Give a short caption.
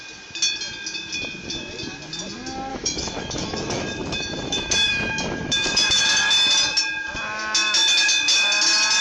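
Large cowbells hung on Hérens fighting cows clanging and ringing as the cows walk past.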